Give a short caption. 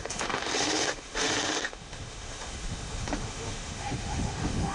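Electric gel blasters firing in full-auto bursts.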